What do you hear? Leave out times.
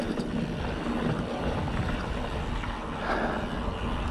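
Mountain bike riding along a rough dirt and gravel track: wind rushing over the microphone and tyres rolling on loose dirt, with a few knocks from the bike.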